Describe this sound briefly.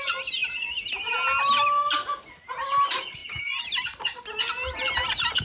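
Helmeted guineafowl calling: a fast clicking chatter mixed with repeated rising-and-falling calls.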